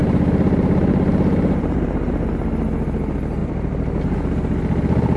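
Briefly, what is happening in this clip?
Stock 2021 Honda Africa Twin 1100 DCT's parallel-twin engine running on the road, heard from the rider's seat.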